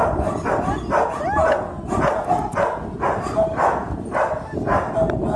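A dog vocalizing in a rapid run of short calls, about two a second, their pitch sliding up and down, as its belly is rubbed. Wind rumbles on the microphone throughout.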